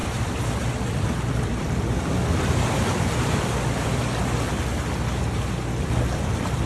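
Water rushing and splashing along the hull of a moving boat, a steady wash of spray, over the even low hum of the boat's engine.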